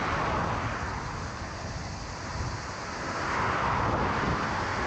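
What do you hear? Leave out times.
Motor traffic passing on the highway.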